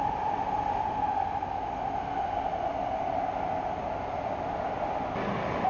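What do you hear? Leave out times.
Running noise heard inside an Osaka Metro 80 series linear-motor subway car (Hitachi IGBT-VVVF) under way: a steady rumble with a hum near 1 kHz that slowly falls in pitch.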